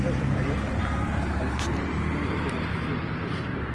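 A motor vehicle's engine running close by: a low, steady hum that eases off after about two and a half seconds, with faint voices of people talking underneath.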